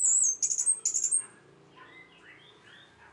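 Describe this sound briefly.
Orange-headed thrush singing loudly in short bursts of rapid, sweeping, high notes, about nine phrases with brief pauses between.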